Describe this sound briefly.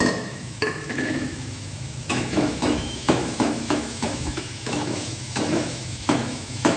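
Onion and crumbled paneer sizzling in a kadai while a perforated steel slotted spoon stirs and scrapes them across the metal pan, with frequent short scraping clatters over a steady sizzle.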